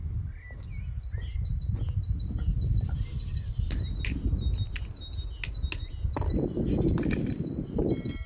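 A small songbird repeating a short, high two-note chirp about twice a second, over a steady low rumble, with a few light clicks and knocks scattered through.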